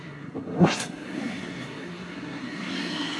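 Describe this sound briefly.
Lemongrass and garlic sizzling in hot oil in a frying pan as they are stir-fried, over a low steady hum.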